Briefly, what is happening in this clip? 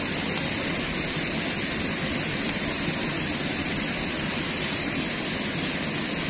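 Steady rush of flowing water in an irrigation channel, an even noise without breaks, with a thin steady high hiss above it.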